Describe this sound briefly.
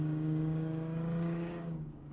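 Sports car engine pulling away.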